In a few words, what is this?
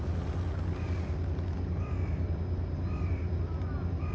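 animal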